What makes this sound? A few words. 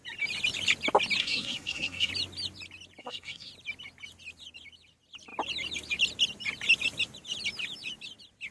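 chickens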